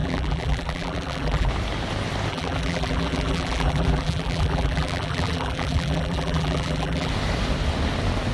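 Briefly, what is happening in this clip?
Heavy rain pouring steadily onto a flooded street, with cars driving through the running floodwater and a low rumble underneath.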